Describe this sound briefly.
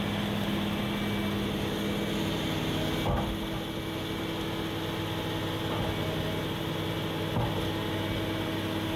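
Caterpillar D6R crawler dozer's diesel engine running as the machine drives and turns on its steel tracks, with a steady high whine over the engine note.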